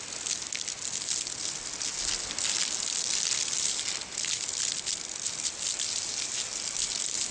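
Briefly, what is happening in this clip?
Water spraying and pattering onto a lawn: a steady hiss full of small crackling ticks.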